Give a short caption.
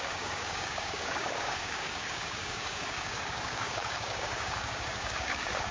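Water rushing and swirling into a large whirlpool vortex, a steady hiss.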